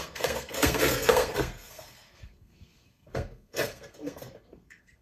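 Small die-cast toy cars clattering against each other and a plastic bowl as hands rummage through them, a dense rattling for about two seconds, then a few separate clicks as a car is picked out.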